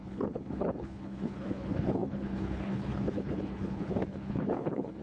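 Engine of a varnished wooden motor launch running steadily under way, a constant low drone, with wind buffeting the microphone and a few short knocks.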